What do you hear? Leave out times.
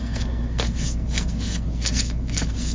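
A deck of message cards being shuffled by hand: a rapid, irregular run of small card snaps and slides.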